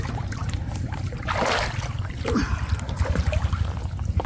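Water sloshing and trickling as people wade through a canal, with one louder splash about one and a half seconds in, over a steady low rumble.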